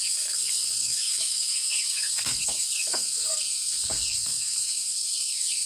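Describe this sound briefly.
Forest ambience: a steady high insect drone, with many quick, short, high chirps from birds throughout and a few dull thumps.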